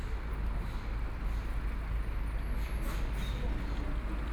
Kongjiang Road, Yangpu District - walking on the road
Walking on the street, various shops walking between residents, Traffic Sound, Binaural recording, Zoom H6+ Soundman OKM II